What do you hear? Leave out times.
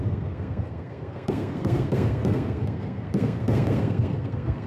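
Dense fireworks barrage (vedikkettu).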